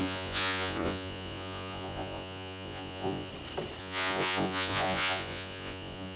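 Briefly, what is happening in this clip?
Scattered light clicks and knocks of hand tools and small metal carburetor parts being handled on a wooden workbench.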